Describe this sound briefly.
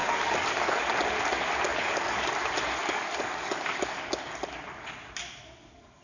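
Audience applauding.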